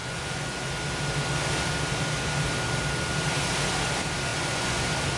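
Steady low rumble of a ferry underway, mixed with wind noise on the microphone and water wash, with a thin steady whine above it; the noise drops suddenly near the end.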